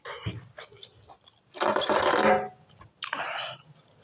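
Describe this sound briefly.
Close-up chewing and wet mouth noises of a person eating stewed beans by hand, in short irregular bursts.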